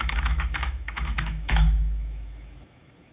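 Typing on a computer keyboard: a run of quick keystrokes, then one louder keypress about one and a half seconds in.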